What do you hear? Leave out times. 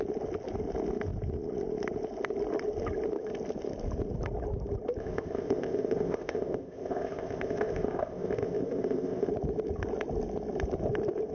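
Muffled underwater noise picked up by a submerged camera: a steady low rush and gurgle of moving water.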